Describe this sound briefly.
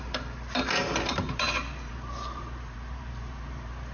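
Seven-eighths wrench clicking and clinking against metal as a fastener under the truck is tightened by hand: irregular metallic clicks in short runs.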